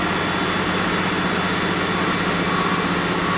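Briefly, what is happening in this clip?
Cabin sound of a KiHa 25 diesel railcar, its engine droning steadily with a low hum under the running noise.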